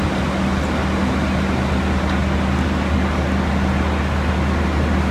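Steady low drone and hiss of a moving vehicle's cabin, with an unchanging low hum underneath.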